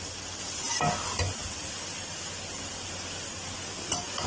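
Okra and potatoes sizzling in masala in a metal kadai while a slotted spoon stirs them. The spoon scrapes the pan about a second in and twice near the end.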